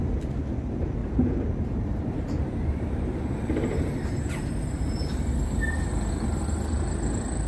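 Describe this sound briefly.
Street traffic noise, a steady low hum of passing vehicles.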